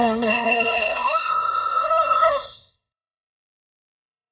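A rooster crowing once, a single cock-a-doodle-doo about two and a half seconds long that ends on a held note. It begins over the tail of a held sung note, and the sound cuts off to silence about two and a half seconds in.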